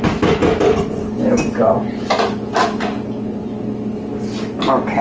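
Kitchen utensils clinking against a pot and dishes at the stove: a quick run of sharp clicks in the first second, then a few single knocks spaced out after it.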